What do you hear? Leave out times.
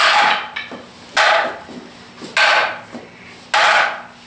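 Wooden double-stick training sticks clacking together as partners strike each other's sticks, sharp cracks with a short ring.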